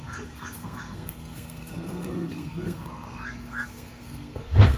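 Two Cavalier King Charles Spaniel puppies tussling over a toy in a game of tug, making short scattered animal noises. A loud, sudden thump comes near the end.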